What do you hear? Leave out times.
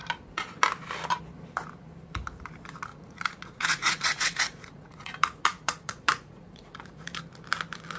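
Plastic toy knife sawing through velcro-joined toy fruits, the velcro ripping apart in short rasping bursts. Between them come single clicks and taps of the plastic pieces and knife on a plastic cutting board.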